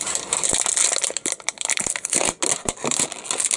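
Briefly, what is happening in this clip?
The crinkly plastic and paper wrapping layers of an L.O.L. Surprise Under Wraps capsule being peeled and torn off by hand: irregular crackling, crinkling and tearing with many sharp clicks.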